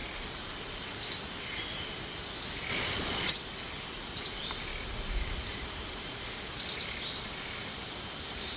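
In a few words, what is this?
bird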